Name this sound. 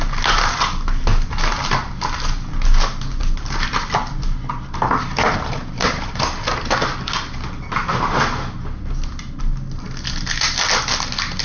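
card pack wrapper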